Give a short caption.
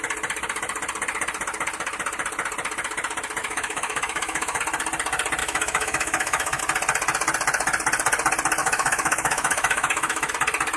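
Homemade miniature model tractor's small motor running as the tractor drives.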